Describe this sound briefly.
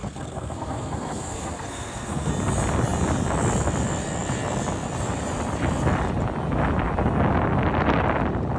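Wind buffeting the microphone over the steady drone of an engine.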